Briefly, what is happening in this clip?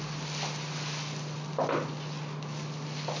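A steady low hum with background hiss, broken by a few brief, soft handling noises.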